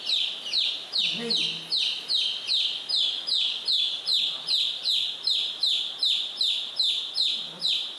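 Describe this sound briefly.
Chicks peeping continuously.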